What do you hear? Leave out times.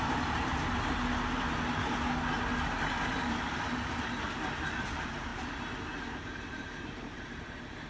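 Diesel locomotive passing close by.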